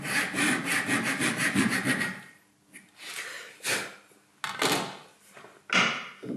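Thin flush-cut saw laid flat on the bench, sawing through a small wooden dowel with quick short strokes, about six a second, for nearly three seconds. After that, a few light wooden knocks and a short scrape as pieces are handled on the bench.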